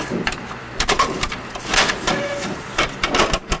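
Plastic clicks and knocks from the multi-purpose tray of an HP LaserJet 4M laser printer as it is lifted and folded shut by hand. A retaining peg on the tray has broken off, so it won't simply swing closed and has to be lifted to shut. The clicks come irregularly, about a dozen, with a cluster near the end.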